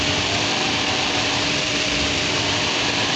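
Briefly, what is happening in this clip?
Wheel loader's diesel engine running under changing load, with a constant machine hum throughout.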